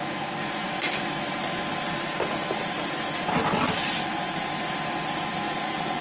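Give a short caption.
Vacuum pump of an electric desoldering gun running with a steady hum while solder is sucked off a transistor's leads, broken by a few sharp clicks and taps.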